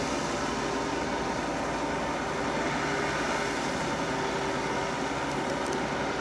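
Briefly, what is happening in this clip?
Small farm tractor's diesel engine running steadily under load, driving a rotary water-channel digging head through the paddy mud.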